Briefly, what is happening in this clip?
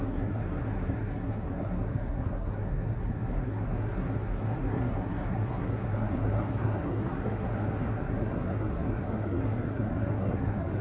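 Steady low machinery drone from a large car ferry's funnel casing, the ship's engine exhaust and ventilation running together, with several held tones over a deep rumble.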